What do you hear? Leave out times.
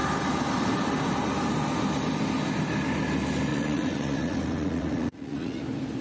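Diesel generator set of a Pakistan Railways power van running with a steady, loud drone as the coaching rake rolls slowly past.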